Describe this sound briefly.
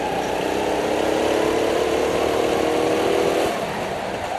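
Go-kart engine heard from on board, its pitch repeatedly rising as it accelerates and falling as it eases off for corners. A few brief sharp sounds stand out over it.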